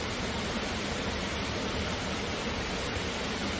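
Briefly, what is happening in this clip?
Waterfall rushing steadily: a dense, even wash of falling water with no breaks or changes.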